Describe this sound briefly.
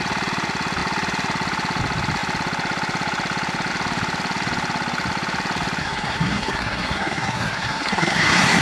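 Motorbike engine idling with a steady fast pulse.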